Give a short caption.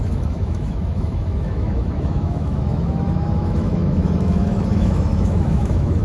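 Steady low engine and road rumble inside a 2017 Gillig BRT transit bus under way, with a faint whine that rises and falls as it changes speed.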